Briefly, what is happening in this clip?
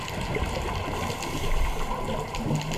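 Scuba divers' exhaled air bubbles from their regulators, heard underwater: a muffled, continuous bubbling and gurgling that swells in surges with each exhalation.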